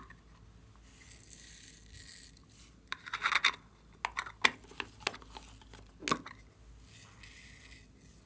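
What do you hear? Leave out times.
Hands handling plastic makeup packaging, an eyeshadow compact and nail polish bottles: scattered sharp clicks and taps of plastic.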